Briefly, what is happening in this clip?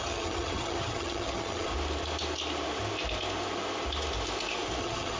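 Diced onion sizzling steadily in oil in a skillet, with scattered sharp clicks and taps of a metal garlic press as cloves are squeezed over the pan.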